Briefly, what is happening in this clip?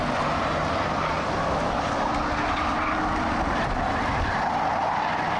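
Several Ford Crown Victoria race cars running at speed around a dirt oval. Their V8 engines blend into one loud, steady drone.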